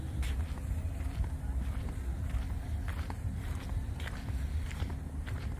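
Footsteps of a person walking on a paved path, about two steps a second, over a steady low rumble.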